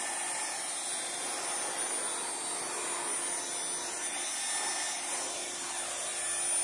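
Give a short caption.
Dirt Devil Ultra handheld vacuum cleaner switched on and running steadily with a high whine.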